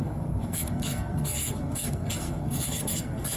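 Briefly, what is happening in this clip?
A Sharpie felt-tip marker writing on a paper index card: a faint run of short, scratchy pen strokes as a word is written out.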